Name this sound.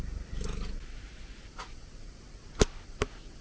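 cat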